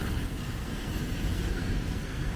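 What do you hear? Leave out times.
Busy street ambience: motorcycles running and moving past among the chatter of a crowd, over a steady low traffic rumble.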